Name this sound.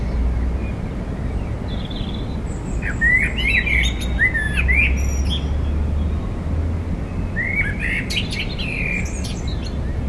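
bird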